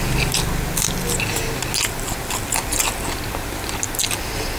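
Close-miked crunching and chewing of a raw green chilli: a run of sharp, crisp crunches at irregular intervals, several in the space of a few seconds.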